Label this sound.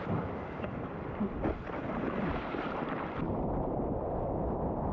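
ocean water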